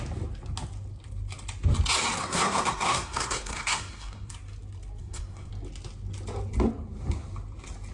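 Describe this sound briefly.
Goods and their plastic packaging being handled and packed.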